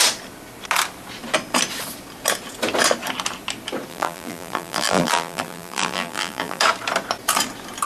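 Irregular clicks, clinks and knocks of hand tools and metal parts being handled on a metal workbench while a Razor Crazy Cart front wheel assembly is worked on, with a louder knock about five seconds in.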